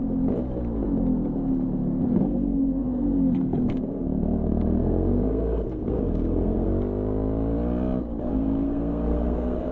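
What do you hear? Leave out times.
Yamaha RXZ's single-cylinder two-stroke engine under way, its pitch climbing through the gears and dropping suddenly at each upshift.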